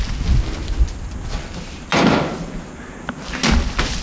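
Mountain bike ridden over a heap of manure and straw, picked up by a camera on the handlebar: a low rumble from the bike with two sharp knocks, one about two seconds in and one near the end, as it jolts over the heap.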